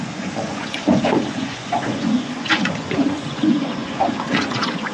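Small waves lapping irregularly against the hull of a boat at anchor.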